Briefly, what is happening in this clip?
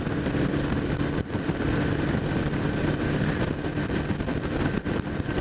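Suzuki Bandit motorcycle engine running at a steady cruise, heard from the rider's seat.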